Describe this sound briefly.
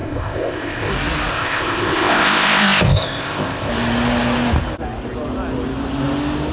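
Sports cars accelerating past one after another on a hill climb, their engine notes rising as they come.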